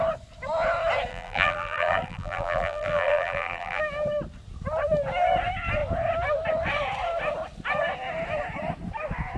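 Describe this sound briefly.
A pack of beagles baying while running a cottontail rabbit.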